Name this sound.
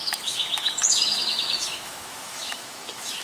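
bird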